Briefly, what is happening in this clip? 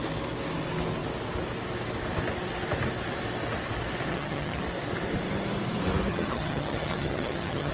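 Several robot vacuums (eufy, iRobot Roomba and Shark) running together, a steady motor hum with a few light clicks, under steady wind noise.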